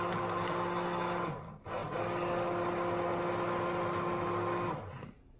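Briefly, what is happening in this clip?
Handheld immersion blender running in a measuring cup of water and vinegar, blending in xanthan gum.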